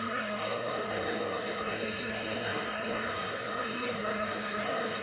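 Electric potter's wheel running, giving a steady, even hum made of several level tones.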